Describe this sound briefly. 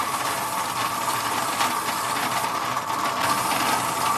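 Compressed-air spray gun with a red fluid canister hissing steadily as it blasts washing fluid over transmission parts, with a steady mechanical hum underneath.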